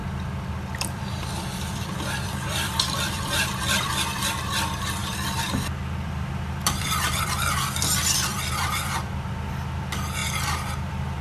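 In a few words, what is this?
whisk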